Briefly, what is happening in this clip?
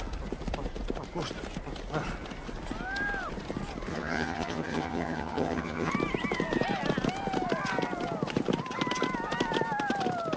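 Horses' hooves clattering fast and close together.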